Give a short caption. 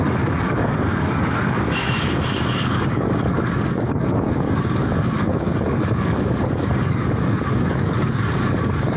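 Wind rushing over the microphone and road noise from a moving motorcycle, its engine running steadily at cruising speed.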